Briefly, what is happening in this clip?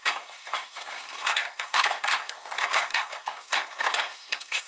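Metal clinking and clattering of a drive shaft and its U-joint being handled and worked into the yoke by hand, many small knocks and clicks in quick succession with two brief pauses.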